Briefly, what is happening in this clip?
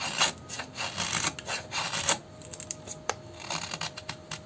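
A steel knife blade shaving thin curls off a wooden stick.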